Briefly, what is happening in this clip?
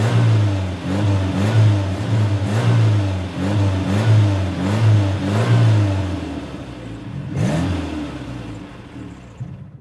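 A car engine being started.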